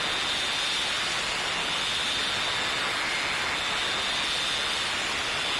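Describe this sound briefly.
Robot-mounted orbital sander running against a car body panel: a loud, steady hiss of abrasive on the surface, with a high whine that comes and goes.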